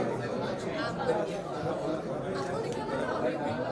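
Speech over a background of people chattering.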